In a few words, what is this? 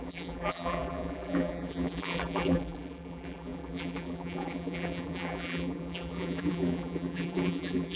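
cutlery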